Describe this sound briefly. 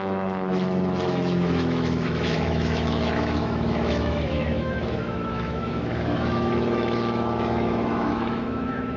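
Super Chipmunk aerobatic airplane's piston engine and propeller in flight.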